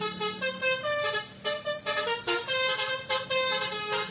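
A multi-tone vehicle horn playing a quick tune of changing notes over a steady low rumble.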